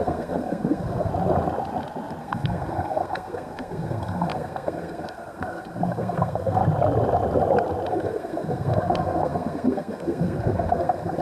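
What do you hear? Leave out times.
Muffled underwater noise recorded by a camera in the sea: water moving around the camera, in uneven low surges with nothing high in it.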